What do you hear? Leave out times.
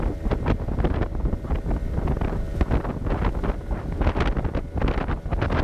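Small motorboat's engine running at speed, with wind buffeting the microphone and water rushing past the hull.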